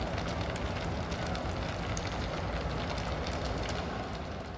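Countless small pebbles striking the stone Jamarat pillar and its basin in a dense, irregular clatter of clicks, over the steady din of a vast crowd. It eases slightly near the end.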